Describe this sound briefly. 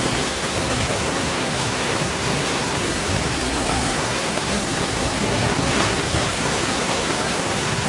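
Steady rushing noise, even from low to high pitch, with no distinct shots, engine tones or voices.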